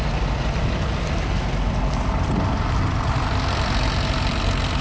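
1969 McCormick 434's 2.5-litre four-cylinder diesel engine running steadily.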